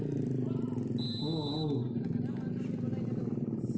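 Voices of players and onlookers over a steady low drone, with one short, steady whistle blast from the referee a little over a second in.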